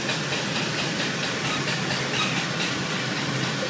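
Potter's wheel spinning steadily under a small clay pot being thrown, giving an even mechanical rumble and hiss with no change in speed.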